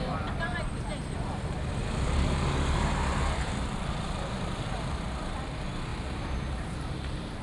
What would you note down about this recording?
Walking through the traditional market, Please turn up the volume a little. Binaural recordings, Sony PCM D100+ Soundman OKM II